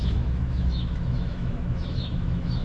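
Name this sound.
bird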